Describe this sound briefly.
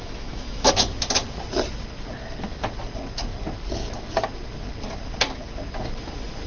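Nylon zip tie being threaded and pulled tight to fasten a computer case fan: irregular small plastic clicks and ticks over a steady low hum.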